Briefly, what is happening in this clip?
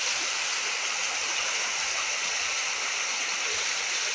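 River water rushing and tumbling over rocks in a steady, even hiss.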